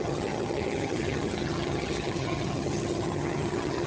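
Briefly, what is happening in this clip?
TCDD DE 24000 diesel-electric locomotive hauling the train, heard from a carriage window further back: a steady engine drone with a constant hum, over the rumble of the carriages running on the track.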